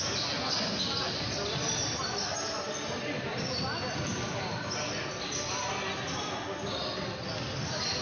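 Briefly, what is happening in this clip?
Several basketballs bouncing on a wooden sports-hall floor, mixed with the steady chatter and calls of many players, in a large sports hall.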